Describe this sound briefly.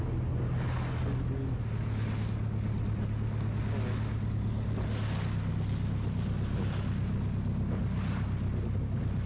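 A zodiac boat's outboard motor running steadily at speed.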